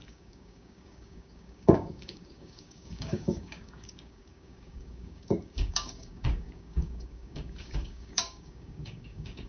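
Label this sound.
simmering pot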